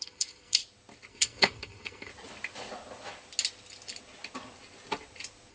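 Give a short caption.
Irregular small clicks and metallic clinks of handling.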